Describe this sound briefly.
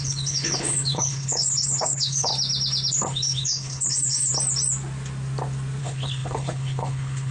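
Mother hen clucking softly and repeatedly to her chicks.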